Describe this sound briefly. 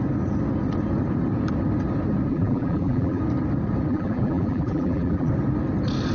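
Steady jet airliner cabin noise from a window seat over the wing.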